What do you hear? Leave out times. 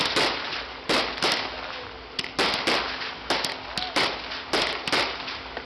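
Aerial fireworks display.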